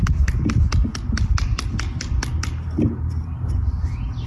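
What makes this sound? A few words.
clicking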